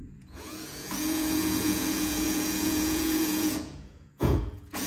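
Cordless drill running into the metal top of a fuel tank: a steady motor whine for about three and a half seconds, then a brief second burst near the end.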